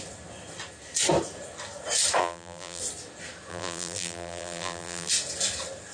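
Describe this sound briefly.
Dry garlic skins crackling and rustling in scattered short bursts as cloves are peeled by hand.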